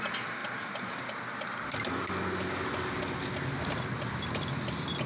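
Car driving, heard from inside the cabin: steady road and engine noise. About two seconds in there are two sharp clicks, and the engine noise grows deeper and a little louder.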